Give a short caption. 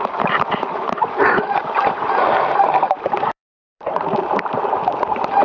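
Underwater water noise picked up by the camera: sloshing and gurgling with a dense crackle of small clicks throughout.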